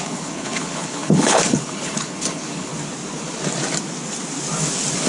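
A heavy sawn log chopping block being shifted by hand on the ground: a few short knocks and scuffs about a second in, then faint ticks over quiet background.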